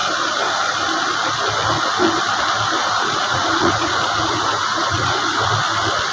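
A woman crying quietly, with faint soft whimpers over a steady hiss.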